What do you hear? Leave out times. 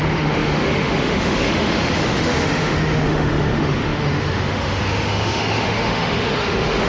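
A procession of farm tractors driving past close by, one after another. Their diesel engines run loud over steady tyre noise on tarmac, and the engine notes rise and fall as each one passes.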